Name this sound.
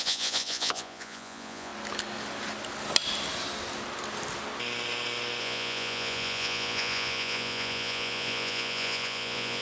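TIG welder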